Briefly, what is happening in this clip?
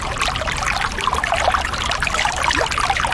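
Underwater bubbling and crackling: a dense, steady fizz of small pops and short blips.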